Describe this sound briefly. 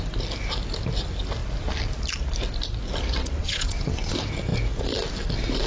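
Close-miked chewing of crispy fried duck pieces: a dense run of sharp, crackly crunches with wet mouth sounds.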